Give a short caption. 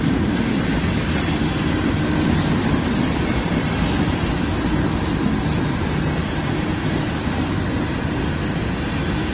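Freight cars of a long freight train rolling steadily through a grade crossing: a continuous low rumble with wheels clicking over the rail joints, the clicks thicker in the first part.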